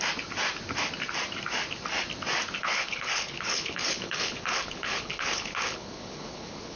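Hand-twisted spice grinder crunching over a salad, in a steady run of short, crisp grinding strokes about three a second for some six seconds.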